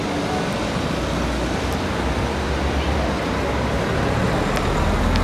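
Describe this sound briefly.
Street traffic noise: road vehicles running past.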